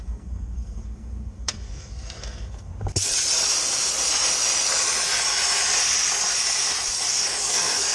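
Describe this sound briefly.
Dry ice blasting gun firing.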